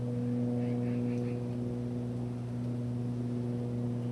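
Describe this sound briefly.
Steady low electrical hum, even in level throughout.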